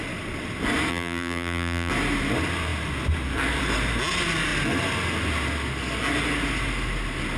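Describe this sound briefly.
Motocross bike ridden on a dirt track heard from a helmet camera: engine noise mixed with rushing air on the microphone.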